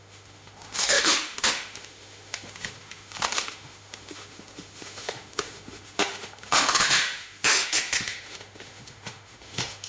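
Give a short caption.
Bubble wrap being handled and folded around a box: irregular rustling and crinkling of the plastic sheet.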